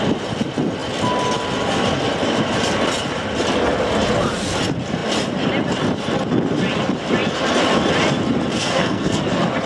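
Empty flat wagons rolling past at low speed, wheels clicking and knocking over rail joints with a steady rattling rumble, while a Class 66 diesel locomotive's engine comes in as it draws near towards the end.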